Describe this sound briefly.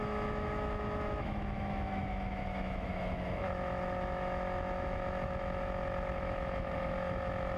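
Honda CBR1000RR's inline-four engine running under way.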